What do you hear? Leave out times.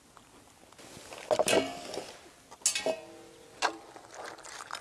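Metal skimmer, steel pot and lid clinking and scraping as boiled crayfish are scooped out.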